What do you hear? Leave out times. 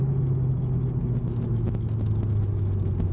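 Corvette LS3 6.2-litre V8 with aftermarket intake, exhaust and tune, heard from inside the cabin, accelerating hard through the gears.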